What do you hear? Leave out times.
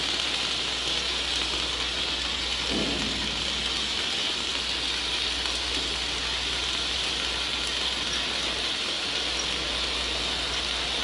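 Wire-fed welding arc on a magnetic welding carriage's torch, a steady sizzling hiss as the carriage runs along the seam.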